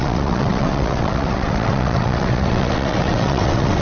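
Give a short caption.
Steady rush of wind and surf, with wind buffeting the microphone.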